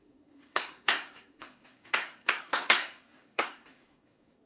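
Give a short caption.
Bubble wrap popping under a toddler's stamping feet.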